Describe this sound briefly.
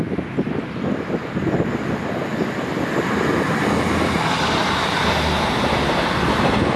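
Class 59 diesel locomotive, with its EMD two-stroke V16 engine, hauling a train of coaches: its engine and the wheels on the rails make a steady noise throughout, with wind on the microphone.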